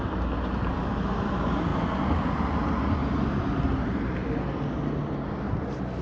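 A car driving past on a city street, its engine and tyre noise swelling in the middle and then fading, over steady traffic noise.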